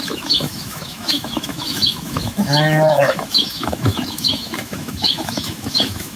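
A lamb bleats once, about two and a half seconds in, over the soft rustling and crunching of lambs and a piglet feeding on alfalfa hay in a trough.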